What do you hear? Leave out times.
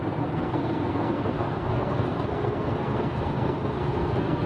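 Diesel engine of a 153 hp Walker rail motor power unit running steadily, its note wavering slightly up and down.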